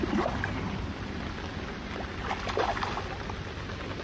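Steady hiss of light rain on the umbrella and the lake surface, with a few faint splashes as a small hooked carp is played near the landing net.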